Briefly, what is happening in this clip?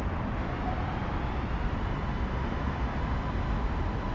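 Steady urban traffic rumble around an elevated skytrain station, with faint high whines coming and going.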